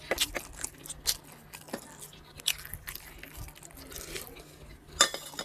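Chewing and hand-mixing of rice on a stainless steel plate, a run of small wet clicks and squishes. A sharp metallic clank about five seconds in as a small steel bowl is set down.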